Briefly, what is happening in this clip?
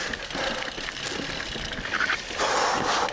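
Mountain bike descending a rough trail: tyres running over dirt, roots and rocks, with the chain and frame rattling in a steady clatter of small knocks.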